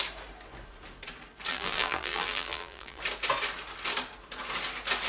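Stainless-steel spatula scraping and clicking against a parchment-lined metal baking tray as it slides under thin, crisp oat cookies to lift them off. Fairly quiet at first, then a quick run of crisp scrapes and taps from about a second in.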